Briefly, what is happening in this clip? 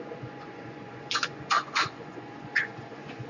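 Short, sharp plastic clicks and taps as the opened laptop chassis is handled on the bench.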